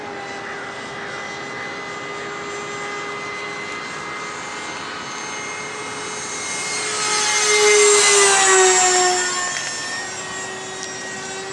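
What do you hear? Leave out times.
A radio-controlled AirField 70 mm F-16 jet in flight, its electric ducted fan giving a steady whine.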